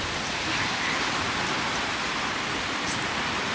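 Steady rushing outdoor noise with no voices and no distinct knocks or strokes.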